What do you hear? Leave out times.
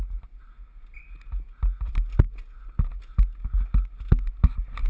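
Wind buffeting a helmet-mounted action camera's microphone during a fast downhill mountain-bike descent, in heavy surging rumbles, with the bike rattling and clattering over the rough trail in many sharp knocks.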